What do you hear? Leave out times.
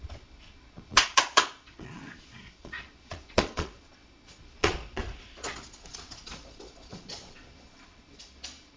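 A bichon puppy at ball play: scattered sharp, short sounds a few at a time.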